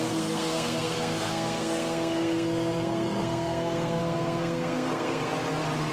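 Race cars' engines running at speed on the circuit, a loud, steady engine sound made of several overlapping engine notes.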